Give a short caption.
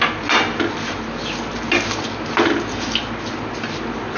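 Stainless steel spoon knocking and scraping against a nonstick frying pan, about seven separate clinks, while stirring fish pickle in its vinegar and chilli sauce.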